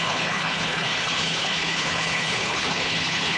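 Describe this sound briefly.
Bombardier CS300 (Airbus A220-300) airliner's twin Pratt & Whitney PW1500G geared turbofans at takeoff power.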